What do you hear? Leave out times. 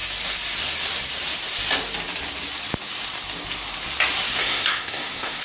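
Onion wedges and tomato sizzling in hot oil in a frying pan, with a few sharp knocks as they are stirred against the pan.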